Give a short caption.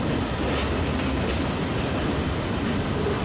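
Freight cars rolling past on the adjacent track: a steady rumble of steel wheels on rail, broken by scattered clacks as the wheels cross rail joints.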